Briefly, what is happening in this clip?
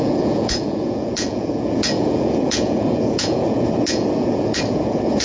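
Hand hammer striking hot steel on an anvil, forging a knife blade.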